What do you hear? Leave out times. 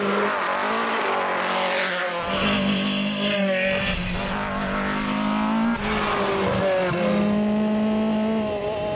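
Race car engines revving hard as competition cars accelerate flat out, with some tyre squeal. The engine note rises and falls through the gear changes, and the sound shifts between different cars several times.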